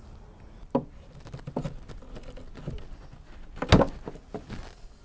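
Hammer levering a nailed wooden block off the bottom rail of an old wooden radio cabinet: scattered knocks and creaks of metal on wood, with the loudest, a sharp crack, about three and a half seconds in.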